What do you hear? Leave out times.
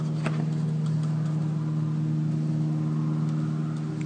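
A steady low hum throughout, with scattered faint ticks and taps of a bristle brush dabbing epoxy onto wooden scarf joints.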